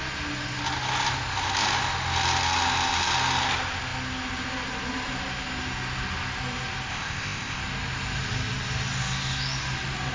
Soundscapes > Urban
On the Battello Boat while Approaching - Biennale Exhibition Venice 2025
On the boat from the train station to the exhibition. The boat is a classic Venice bus boat called "battello". The Battello is approaching to let people go out. Sound recorded while visiting Biennale Exhibition in Venice in 2025 Audio Recorder: Zoom H1essential